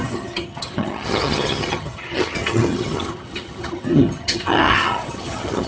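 People slurping hot soup from porcelain bowls in noisy sucking bursts, the loudest about four and a half seconds in, with a few light clicks of chopsticks against the bowls.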